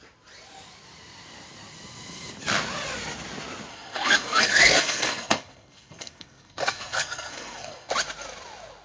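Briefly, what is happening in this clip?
Brushless electric motor and drivetrain of a Hobao Hyper ST Pro 1/8 RC stadium truck whining in bursts of throttle, the pitch sweeping up as it speeds over grass, with a few short blips in between.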